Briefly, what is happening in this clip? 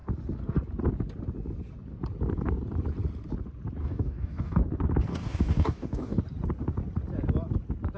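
Gusting wind rumbling on the microphone on a small open boat at sea, rising and falling in strength, with the wash of the sea around the hull.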